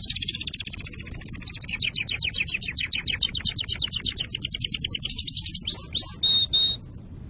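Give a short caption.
Domestic canary singing in phrases of fast rolling trills and rattles, with short pauses between them.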